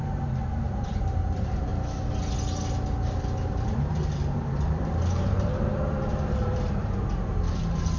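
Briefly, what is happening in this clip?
Detroit Diesel 6V71N two-stroke V6 diesel of a 1982 GM New Look bus, heard from the rear of the passenger cabin, running under way with a steady low rumble.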